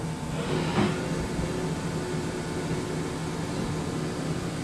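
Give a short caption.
Printer gantry driven by NEMA 23 stepper motors turning an Igus high-helix lead screw with a 50 mm lead: a steady mechanical hum with a few steady whine tones, and faint swishes now and then as the carriage moves.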